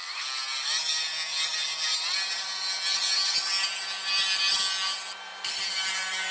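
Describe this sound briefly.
A red cordless rotary tool grinding plastic.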